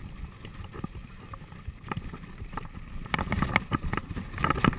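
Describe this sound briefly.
Mountain bike riding down a dry gravel trail, with tyres crunching over the ground, scattered rattles and knocks from the bike, and wind on the microphone.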